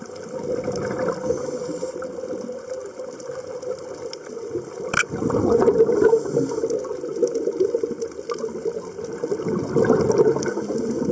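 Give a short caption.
Underwater recording of a scuba diver breathing through a regulator.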